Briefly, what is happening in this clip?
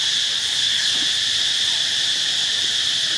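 Insects droning: a steady, high-pitched chorus without a break.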